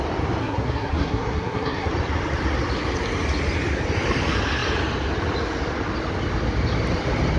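Steady city traffic noise with the low rumble of a Berlin U-Bahn train approaching along the open U2 ramp. The sound cuts out for a moment near the end.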